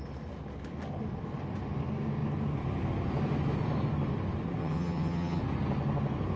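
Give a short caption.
Cummins ISL9 diesel engine of a 2011 NABI 416.15 (40-SFW) transit bus running under way, heard from the rear of the cabin.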